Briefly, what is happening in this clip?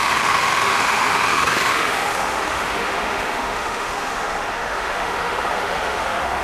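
ZIL-5301 'Bychok' tow truck's diesel engine running.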